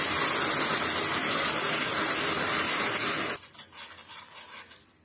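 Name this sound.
sizzling caramel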